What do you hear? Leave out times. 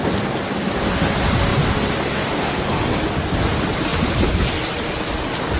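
Strong wind blowing across the microphone over choppy, wind-driven waves.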